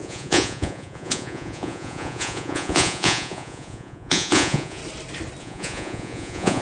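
A string of sharp knocks and clacks, the loudest about four and a half seconds in, as plastic packing straps and plastic corner guards are pulled and slapped against a cardboard copier carton.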